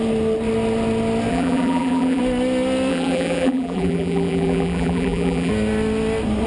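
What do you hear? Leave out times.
In-cabin sound of a Toyota AE86 race car's 4A-GE four-cylinder engine at racing speed.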